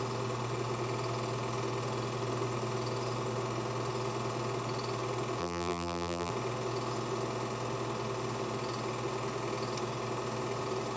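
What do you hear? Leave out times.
Film projector running while home movies are played back.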